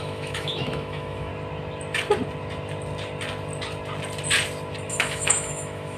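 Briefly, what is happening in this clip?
Puppies scrambling at play: paws and claws scuffing and skittering on a plastic floor mat in short scattered bursts, over the steady hum of an electric pedestal fan.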